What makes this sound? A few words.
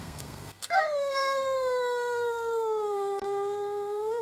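cat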